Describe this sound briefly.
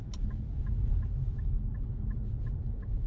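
Infiniti Q50S Hybrid with a 3.5-litre V6 driving, heard from inside the cabin.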